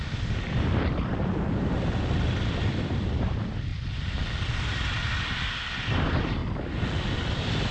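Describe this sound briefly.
Wind buffeting a GoPro's microphone and skis carving down a steep, freshly groomed piste.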